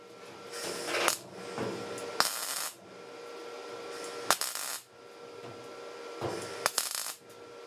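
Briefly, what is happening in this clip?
MAG (gas-shielded MIG) welder tack-welding thin sheet steel.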